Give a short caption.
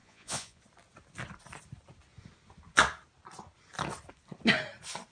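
Yorkshire terrier rolling and rubbing itself on a blanket to dry off.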